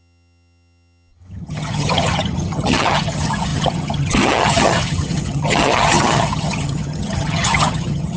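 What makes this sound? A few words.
wind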